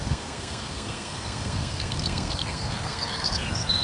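The Avro Anson's two Armstrong Siddeley Cheetah radial engines running at low power as the aircraft taxis in the distance, a low uneven rumble. Small birds chirp and twitter over it from about one and a half seconds in.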